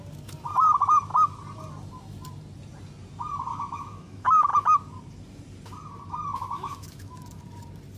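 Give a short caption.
Zebra dove cooing.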